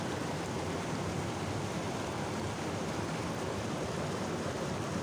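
Fast-flowing rocky stream rushing over stones, a steady, loud rush of water.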